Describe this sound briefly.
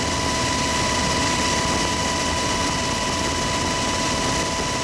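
Military helicopter in flight heard from inside its cabin: the even rush of the turbine engines and rotor, with a steady high whine layered over it.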